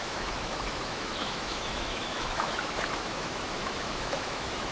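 Steady wind and water noise, with a low wind rumble on the microphone.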